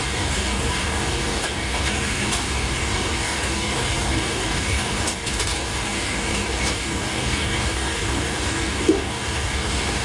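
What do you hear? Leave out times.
Steady machine roar of a commercial kitchen, the running of exhaust fans and gas burners under steaming stockpots.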